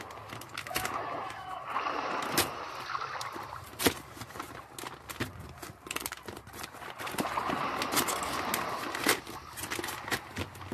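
Clear plastic toy bag crinkling while its cardboard header card is pulled and torn away by hand, with irregular sharp crackles and snaps.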